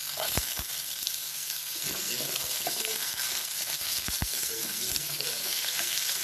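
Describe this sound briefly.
Sliced spiny gourd (kankada) sizzling steadily as it fries in hot oil in a pan. A spatula knocks against the pan now and then.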